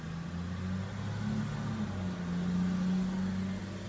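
An engine running with a low, steady hum whose pitch shifts up and down a few times.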